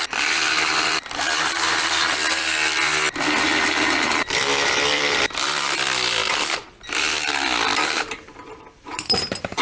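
A power tool runs in about seven bursts of one to two seconds, its motor pitch sagging and dropping in the middle bursts as it works bolts on the MGB front crossmember and steering rack. It stops before the end, followed by a light clatter of parts being handled.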